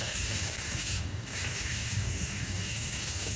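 A Buck Bomb aerosol scent can spraying with a steady hiss, stopped briefly about a second in and then sprayed again. The nozzle is being worked on and off by hand rather than locked down to empty the can.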